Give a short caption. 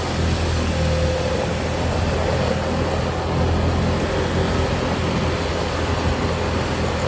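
Small motorbike engine pulling away.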